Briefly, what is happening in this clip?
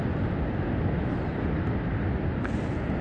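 Steady low outdoor rumble.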